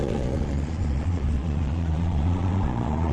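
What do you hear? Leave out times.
Several cars pulling out and accelerating away one after another, their engines revving up and dropping back as each one passes.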